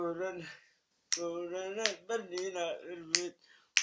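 A man's voice chanting a rhythmic run of "boom" syllables as a vocal beat, with several sharp finger snaps keeping time. There is a short break after about the first second.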